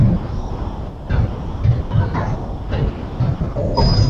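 Typing on a computer keyboard: irregular, light key clicks over a faint room background.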